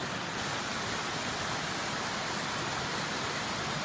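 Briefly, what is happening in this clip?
Steady rush of a waterfall: white water cascading down wet rock slabs.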